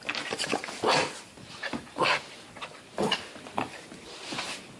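Black toy poodle puppy barking in play: a run of about six short, sharp barks over a few seconds, the loudest about a second in.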